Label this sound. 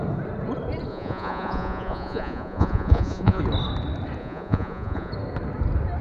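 volleyball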